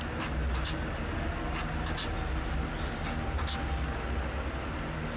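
Felt-tip marker faintly scratching on notebook paper in a series of short, quick strokes as small tick marks are drawn.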